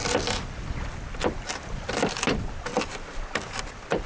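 Kitchen knife dicing an onion on a plastic cutting board: about seven sharp, unevenly spaced chops.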